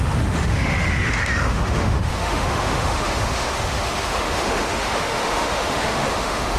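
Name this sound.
wind and water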